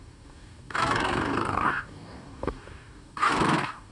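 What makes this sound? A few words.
cow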